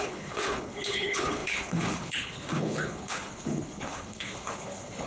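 A man breathing hard in short, sharp puffs through pursed lips, about two a second, blowing and sucking air against the burn of the very hot chili chip in his mouth.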